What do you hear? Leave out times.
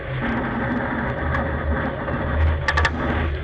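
Steady low rumble of a fishing trawler's engine and machinery under a noisy hiss.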